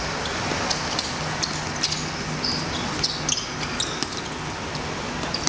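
Football play on a hard court: short squeaks of players' shoes and knocks of the ball being kicked, scattered over a steady background hiss.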